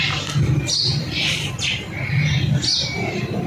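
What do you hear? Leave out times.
Small birds chirping: a steady run of short, high chirps, with a low hum underneath.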